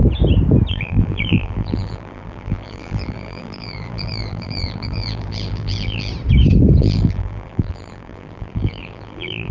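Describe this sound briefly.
Songbirds chirping and singing in many short, repeated high notes, some sweeping down in pitch, with gusts of wind rumbling low on the microphone.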